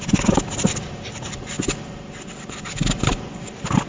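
Paintbrush scrubbing paint onto a hard, dried plaster-bandage hillside: faint scratchy brush strokes in the first second, a pause, then a few more strokes near the end.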